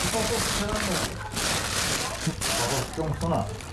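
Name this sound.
plastic bag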